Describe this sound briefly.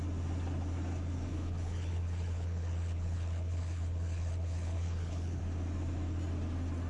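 Massey Ferguson 8210 tractor's diesel engine running steadily under load while pulling a disc harrow, a deep even drone.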